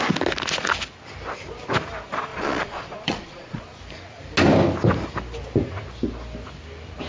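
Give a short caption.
Scattered thumps and knocks from a child moving and handling balls in a carpeted room.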